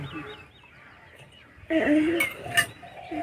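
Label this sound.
goat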